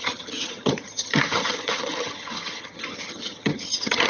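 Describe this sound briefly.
Blocks of gym chalk (magnesium carbonate) coated in coloured powder being crumbled and crushed between bare hands: dry crunching and crackling with many sharp snaps as pieces break.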